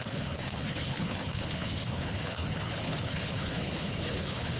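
Hot volcanic mudflow of steaming ash and debris rushing down a river channel: a steady low rumbling rush with faint scattered crackling.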